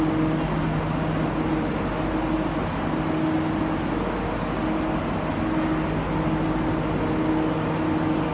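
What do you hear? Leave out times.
Metro train standing at an underground platform, its equipment giving a steady hum under the station's background noise.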